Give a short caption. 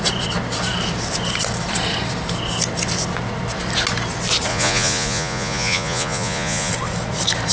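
Small slips of paper being folded and creased by hand, with light rustling and occasional crisp clicks, over a faint steady low hum.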